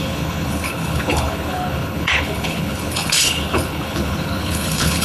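A few sharp clinks and taps as hands press and stretch parotta dough on a hard work surface. The loudest comes about two seconds in, and another a second later rings briefly.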